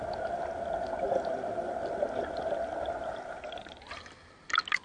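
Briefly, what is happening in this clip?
Underwater pool ambience.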